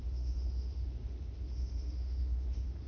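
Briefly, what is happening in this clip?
Eastern chipmunk nibbling and chewing a peanut, faint small clicks over a steady low rumble of background noise.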